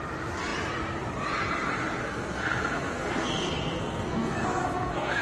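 Go-karts running around an indoor track: a steady noise echoing through a large hall, with faint distant voices and a brief high squeal at the start.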